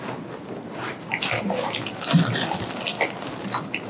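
White paper wrapping rustling and crinkling as hands crumple it and pull it off a camera, with a soft thump a little over two seconds in.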